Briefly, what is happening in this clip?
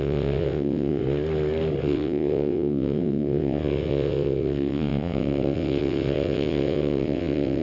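Kawasaki KLX pit bike's single-cylinder four-stroke engine heard from onboard while racing, its revs rising and falling over and over as the rider opens the throttle out of corners and backs off into them.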